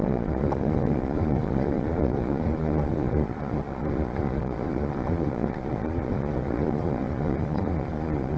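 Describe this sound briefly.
Wind rushing over the microphone of a camera on a moving bicycle.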